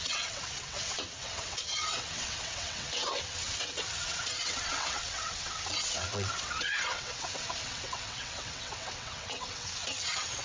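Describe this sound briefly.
A metal spatula scraping and clattering against a large metal wok as noodles with meat and vegetables are stir-fried, over a steady sizzle.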